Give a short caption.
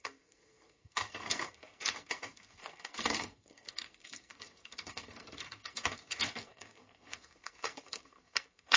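The Amiga 600's plastic case shell and keyboard being handled and fitted together: irregular plastic clicks, knocks and rattles.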